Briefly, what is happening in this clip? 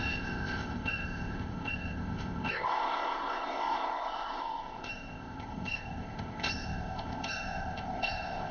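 Replica 4-4-0 steam locomotive pulling passenger cars past and away, the cars rumbling on the rails.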